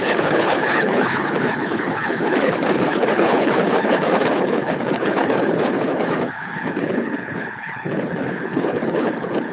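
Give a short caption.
A huge flock of snow geese in flight, a dense, continuous clamour of overlapping honking calls.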